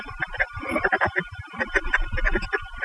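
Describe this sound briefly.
Ink pen scratching across a lined paper notepad while writing and drawing.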